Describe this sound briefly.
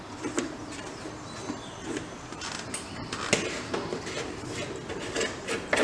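Hands handling a lawn tractor engine's plastic air-filter cover, undoing its thumb screws.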